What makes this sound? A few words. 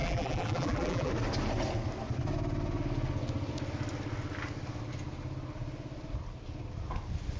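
vehicle engine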